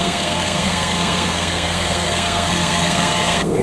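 A power tool's motor running steadily next door, a continuous hum with a steady pitch, cutting off suddenly shortly before the end.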